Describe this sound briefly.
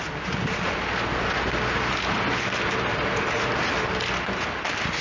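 Hands rubbing and smearing wet mud and white paint across large boards.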